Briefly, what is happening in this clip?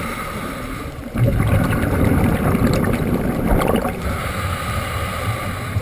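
Scuba regulator breathing underwater: slow breaths, each exhale a loud gurgling rush of bubbles, about six in all with quieter inhales between.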